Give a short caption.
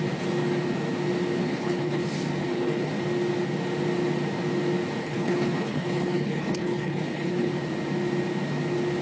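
Cabin noise inside an Airbus A320-232 taxiing: a steady drone from its IAE V2500 turbofans at low taxi thrust mixed with the cabin air-conditioning hiss, holding one constant hum with a thin high whine above it.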